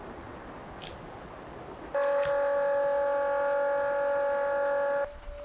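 Even rain-like hiss, then about two seconds in a loud, steady horn-like tone starts abruptly. It holds one pitch for about three seconds and cuts off suddenly, leaving a faint tone of the same pitch.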